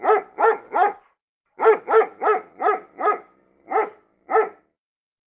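A dog barking in a run of short, high yaps, about three a second, with a brief break about a second in; the barking stops about four and a half seconds in.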